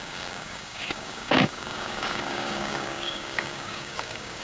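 A car door shutting once with a sharp thud, about one and a half seconds in, over a steady hiss and hum from an old tape soundtrack; a few faint clicks follow.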